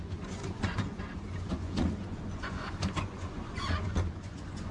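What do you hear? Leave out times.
Miniature railway train running along the track, heard from an open passenger carriage on board: a steady low rumble with frequent sharp clicks and clatters from the wheels on the rails.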